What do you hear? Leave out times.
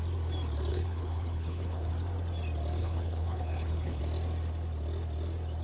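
Heavy diesel engine running steadily at low revs.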